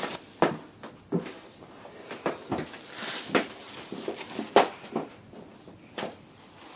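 Scattered light clicks and knocks, roughly one a second, over faint room noise.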